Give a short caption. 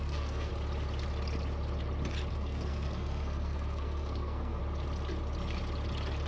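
Fishing boat under way: its engine runs with a steady low drone while water rushes and splashes along the hull.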